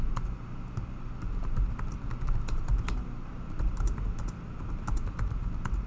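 Typing on a computer keyboard: quiet, irregular clicking keystrokes, over a faint low steady hum.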